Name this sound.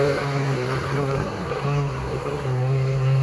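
buggy engine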